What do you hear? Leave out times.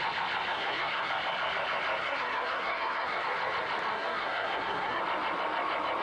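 A steady engine-like drone with a fast, even pulse, over the murmur of a large crowd.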